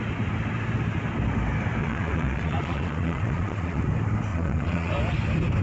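Steady road noise of a car travelling at motorway speed, heard from inside the car: a low tyre rumble with wind rushing past.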